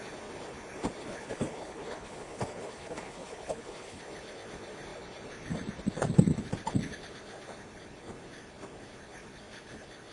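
Scattered light knocks and taps, then a short cluster of louder thumps about six seconds in.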